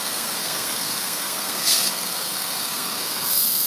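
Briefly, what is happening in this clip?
Water spraying steadily from a multi-pattern garden hose nozzle set to its "flower" pattern, an even hiss.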